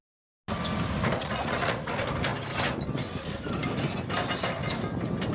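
Large excavator's Volvo D12C six-cylinder diesel running steadily, with repeated knocks and clanks of heavy steel parts. The sound drops out for about half a second just after the start.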